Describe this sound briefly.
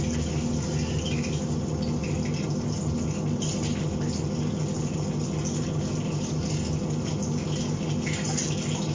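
Chicken frying in oil in a pan over a steady low hum of the kitchen extractor hood's fan.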